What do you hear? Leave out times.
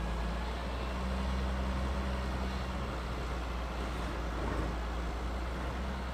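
Heavy snow-clearing machine's diesel engine running steadily, its low note shifting a few times.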